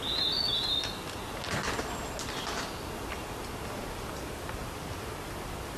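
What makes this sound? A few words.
birds, clamp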